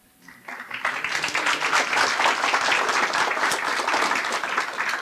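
Audience applauding, starting under half a second in, holding steady and dying away near the end.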